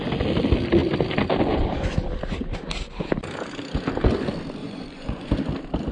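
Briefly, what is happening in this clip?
Mountain bike rolling down rough, loose ground: a steady tyre-on-dirt rumble broken by many sharp rattles and knocks from the bike.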